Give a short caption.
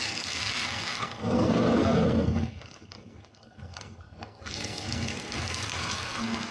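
Slotted metal spatula scraping and sliding on an iron tawa under a makki ki roti (corn-flour flatbread) to loosen it, in a few separate stretches with small clicks between.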